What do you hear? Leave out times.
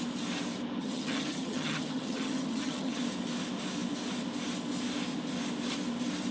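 Airbrush spraying an orange-tinted clear coat onto a small diecast car body: a steady hiss of air.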